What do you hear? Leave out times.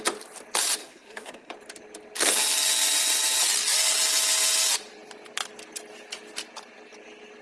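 Metal clicks and clinks of hands and tools working a rear brake caliper.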